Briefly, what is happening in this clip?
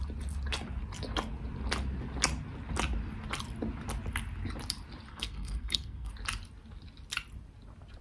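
Close-miked chewing of a crunchy fried roll: irregular crisp crunches and wet mouth clicks.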